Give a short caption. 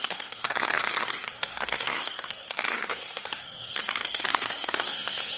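Fireworks display going off.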